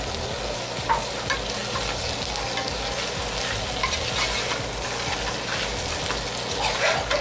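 Chicken, chorizo and sliced kielbasa frying in a metal pot while a wooden spoon stirs them: a steady sizzle with a few brief knocks and scrapes of the spoon against the pot.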